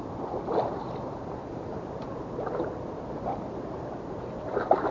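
Steady open-air background noise of wind and water, with a few faint, brief distant voices now and then.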